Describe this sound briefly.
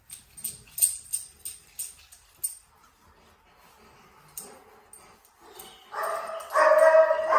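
A Rottweiler making drawn-out vocal calls.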